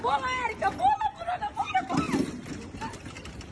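People's voices talking over steady outdoor street noise.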